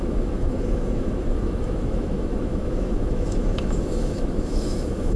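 Vehicle rolling slowly over a dirt lot, a steady low rumble with a faint hum. Near the end, a sudden loud thud and rough low dragging noise as the hitch head drags on the ground.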